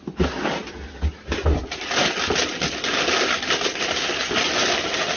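A few light knocks from a cardboard shoebox, then tissue-paper wrapping rustling and crinkling steadily from about two seconds in as it is pulled out of the box.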